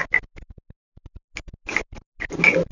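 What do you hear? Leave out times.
Crisp crunches of a person biting and chewing chunks of dry multani mitti (Fuller's earth clay), coming in separate bursts.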